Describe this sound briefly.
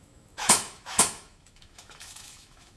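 Airsoft AK-47 rifle fired shot by shot, sharp pops.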